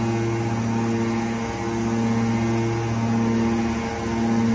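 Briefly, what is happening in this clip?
Hydraulic power pack of a Y81-250R scrap metal baler (electric motor and pump) running with a steady hum under load, while the control valve is held in the back position to retract the side cylinder. The hum swells and dips slightly a few times.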